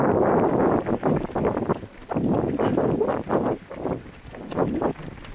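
Mountain bike rattling and knocking over rock as it descends a rough, rocky trail, with tyre rumble and wind buffeting the camera's microphone. Rapid, irregular jolts.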